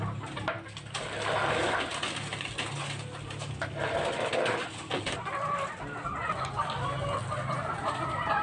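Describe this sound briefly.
Many caged laying hens clucking, over a steady low hum. A few sharp knocks and scrapes come from a metal scraping bar worked along the concrete droppings trough.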